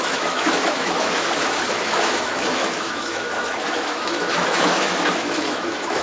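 Steady rushing and churning of bathtub water driven by a 3D-printed water-jet thruster running submerged.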